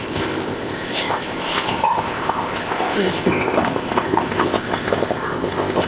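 Thin mutton curry gravy boiling in a kadai: soft, faint bubbling with scattered small pops.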